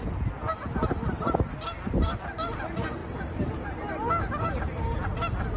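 Canada geese honking: a quick run of short honks throughout, several calls overlapping.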